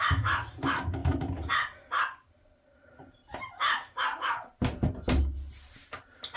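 Dog barking in quick runs of short barks, with a pause of about a second partway through.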